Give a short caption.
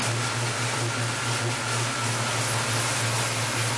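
Twin Caterpillar 3116 diesel engines of a 31 ft sport-fishing boat running steadily underway: a constant low drone with a broad rush of noise over it.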